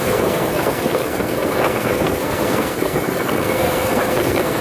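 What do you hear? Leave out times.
A Piantoni Super Montecarlo mahogany runabout's engine running steadily at speed, with wind on the microphone and the hull rushing through the water.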